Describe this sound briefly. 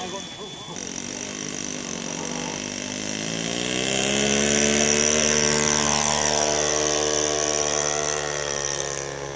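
Radio-controlled model airplane engines running in flight, the note rising and falling in pitch and loudness as the model climbs away and passes.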